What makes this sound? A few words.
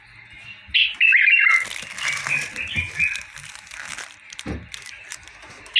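bulbul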